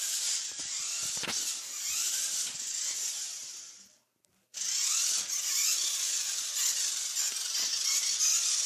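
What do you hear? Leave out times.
Small electric motor of a radio-controlled toy truck whining as it speeds up and slows, its pitch gliding up and down.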